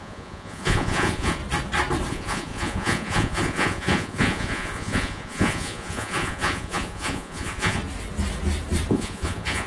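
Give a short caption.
A cat clawing at a closed door, making rapid scratching strokes in long runs with two short pauses: the cat wants to be let out.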